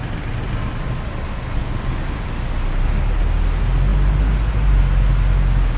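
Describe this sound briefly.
Road and engine noise inside a moving car: a steady low rumble with a hiss of tyre and wind noise.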